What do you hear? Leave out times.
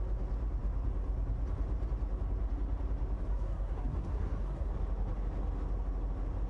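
Inside a semi-truck's cab cruising at highway speed: a steady low rumble of engine and road noise, with a faint even hum of engine tones above it.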